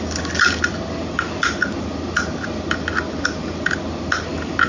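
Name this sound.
fingernails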